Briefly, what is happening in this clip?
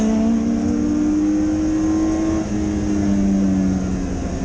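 BMW E30's naturally aspirated M30 straight-six under racing load, heard inside the stripped cabin. The engine note climbs hard.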